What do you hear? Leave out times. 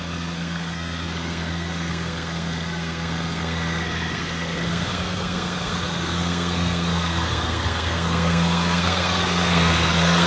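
Kubota farm tractor's diesel engine running steadily as it tills a wet paddy field with a rear rotary tiller, growing louder as it drives closer.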